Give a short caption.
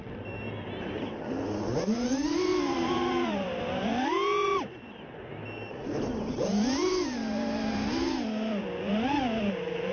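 FPV quadcopter's brushless motors and propellers whining, recorded on its own onboard camera. The pitch surges up and down constantly with the throttle.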